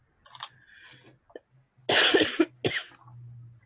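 A person coughing: a harsh cough about two seconds in, followed by a shorter second cough.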